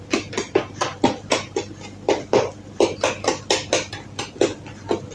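Spoon stirring a thick flour-and-kefir batter in a bowl by hand, a rhythmic wet scraping and tapping at about four strokes a second as the flour is worked into an even mass.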